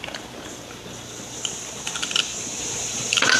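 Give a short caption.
Small clicks and taps of a shell puller being worked against an expanded 12-gauge shell stuck in the chamber of a homemade pipe slam-fire shotgun.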